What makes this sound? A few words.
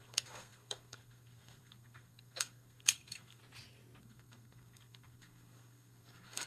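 box cutter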